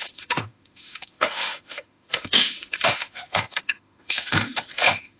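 A string of irregular sharp plastic clicks and snaps from a Toshiba Satellite C850 laptop's plastic casing as it is handled and its clips come loose. The loudest snaps come in the middle and again near the end.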